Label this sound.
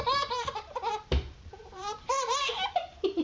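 baby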